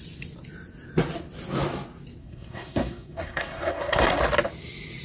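Die-cast toy cars being handled in a clear plastic packaging tray: several light clicks and plastic scrapes and rustles, the loudest a little over three and a half seconds in.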